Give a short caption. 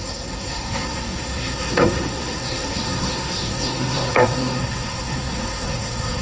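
Insects chirping and trilling steadily in a rural background, with a few sharp knocks.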